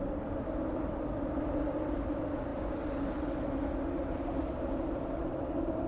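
Steady droning hum from traffic crossing the 25th of April Bridge's steel-grated road deck, held at two pitches that creep slightly upward, with wind rumbling on the microphone underneath.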